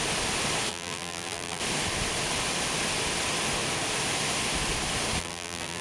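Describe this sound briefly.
Waterfall plunging down a rock face into a pool: a steady, unbroken rush of falling water.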